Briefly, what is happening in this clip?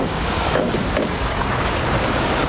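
Steady wash of choppy sea water and waves around a wading fisherman, with wind on the microphone.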